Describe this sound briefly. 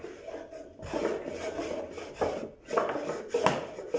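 Small wooden drawers of a handmade cabinet sliding in and out, wood rubbing on wood, with several sharp knocks as the drawers reach their stops or shut.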